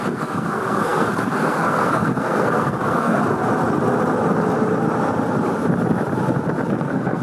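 Steady wind rushing over the microphone, mixed with the wash of water, heard from a fast-moving chase boat.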